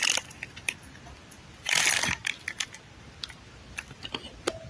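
Thin plastic bag crinkling as a small remote sealed inside it is handled, with a louder rustle about two seconds in and scattered small crackles in between.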